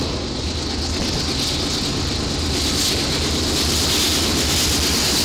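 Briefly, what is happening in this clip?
Norfolk Southern freight train's lead diesel locomotives approaching and passing close by at speed.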